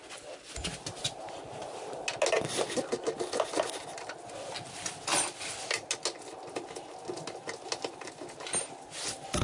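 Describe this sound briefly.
Hand-tool work on a motorcycle's plastic airbox and fairing: scattered clicks, knocks and scrapes of a screwdriver and socket tools against plastic and metal.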